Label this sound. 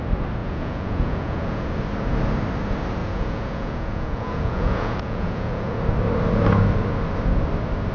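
vehicle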